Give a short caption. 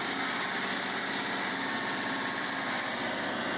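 Tractor engine running steadily, heard from the operator's seat as the tractor drives.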